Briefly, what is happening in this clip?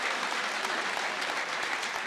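Crowd applauding.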